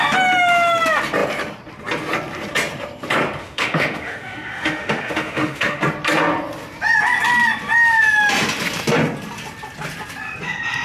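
A rooster crows twice, a long falling call at the start and a second one about seven seconds in, over the sharp clicks and crunches of aviation snips cutting painted sheet-metal gutter.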